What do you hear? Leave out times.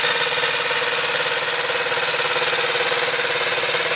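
1928 AJS K7 349cc single-cylinder overhead-cam racing motorcycle engine running steadily while the bike sits on its stand.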